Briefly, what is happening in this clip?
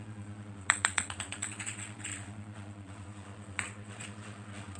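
Scattered light clicks and taps, some in quick little clusters, over a steady low hum.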